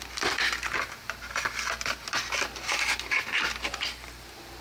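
Clear plastic CPU clamshell packaging crinkling and clicking under the fingers as it is handled and pressed, in short, irregular crackles.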